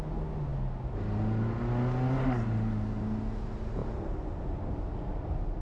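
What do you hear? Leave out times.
Ferrari California's V8 engine pulling through the gears, heard from inside the cabin. Its pitch climbs and drops back at each upshift.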